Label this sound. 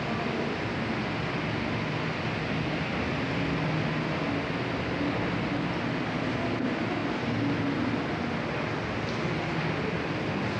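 room noise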